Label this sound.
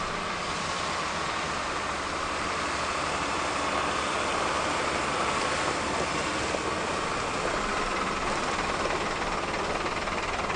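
bus engine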